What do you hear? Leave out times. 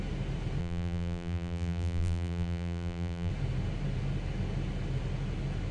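Steady low hum of a car engine idling, heard from inside the car's cabin.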